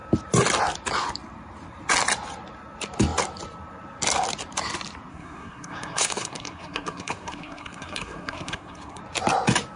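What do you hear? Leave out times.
Clear plastic wrapper crinkling and crackling as it is handled, with irregular taps and knocks of a plastic toy figure against the carpeted floor. The sounds come in short, uneven crackles throughout.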